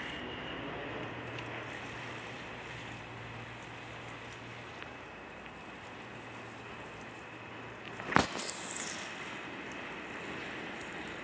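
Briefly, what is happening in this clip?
Water spraying from a handheld outdoor shower head onto gravel and plants.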